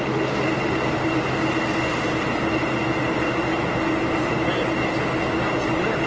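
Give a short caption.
Steady industrial machinery din: a constant mechanical rumble with a steady low hum and a high whine, as of plant conveyors and processing equipment running.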